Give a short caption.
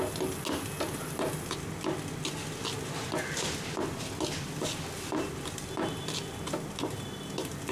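Metal spoon stirring dry flour in a mixing bowl.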